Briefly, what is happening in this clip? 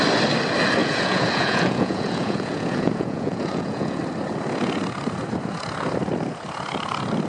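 Antonov An-2 biplane's nine-cylinder radial engine and propeller on a low pass.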